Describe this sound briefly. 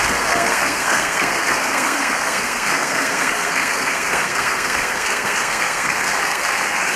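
Concert audience applauding steadily after an orchestral piece ends.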